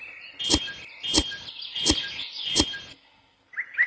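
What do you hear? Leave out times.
Birds chirping.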